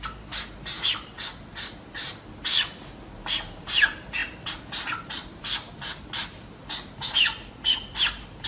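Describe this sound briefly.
Marker pen writing on a flip board: a quick, irregular run of short squeaky strokes.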